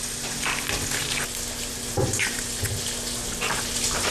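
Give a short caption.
Food sizzling as it fries in a pan, a steady hiss with scattered clicks and knocks of utensils and kitchen work.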